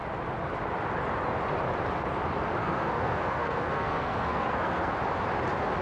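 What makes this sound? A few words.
ambient noise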